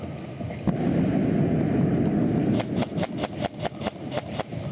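A loud low rushing rumble for about two seconds, then a quick, irregular run of about ten sharp snaps of airsoft fire.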